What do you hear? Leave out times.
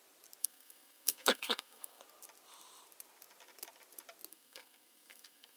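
Lego Technic plastic parts clicking and clattering as axles, gears and bushings are handled and pushed together by hand. Scattered sharp clicks come in short bursts.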